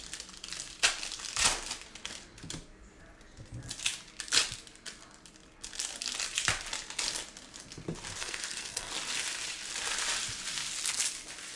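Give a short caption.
Foil Upper Deck hockey card packs being torn open and crinkled by hand.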